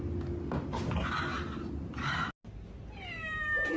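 A cat gives one long meow that falls in pitch, starting about two and a half seconds in. A few short, indistinct noises come before it.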